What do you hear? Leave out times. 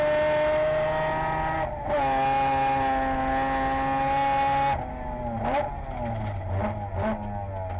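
Peripheral-ported rotary engine of a rally car heard from on board, running hard at high revs. It drops and climbs in pitch at each gear change and lift, and gives a scatter of sharp cracks in the two off-throttle stretches.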